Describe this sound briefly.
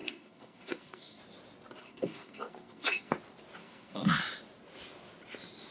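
Scattered knocks and clicks as a thick rubber tire is stretched by hand onto the bottom wheel of a large bandsaw.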